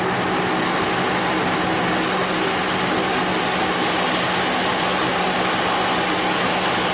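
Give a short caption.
Airplane engines running on an airport runway, heard across the airfield in spliced segments with a hushed, rushing engine sound.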